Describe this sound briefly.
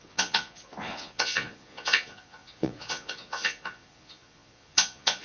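A socket and torque wrench working the steel bolts of a clutch pressure plate while the bolts are tightened to torque: a dozen or so irregular, sharp metallic clinks and clicks with short ringing.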